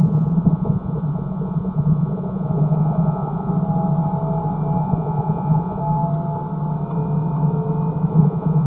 Plaisance, Paris, France - Train from Paris
A quite experimental sound, but I was wishing to do it just one time. This is a train going out from Paris, and recorded with contact microphones sticked on the train metallic structure. Switches are numerous here, that's why I recorded this train.